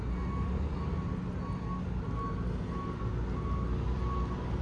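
Vehicle reversing alarm beeping steadily, about three beeps every two seconds, over the low rumble of engines and street traffic.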